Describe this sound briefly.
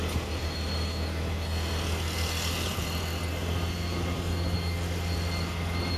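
Steady low engine hum of an auto-rickshaw on the move.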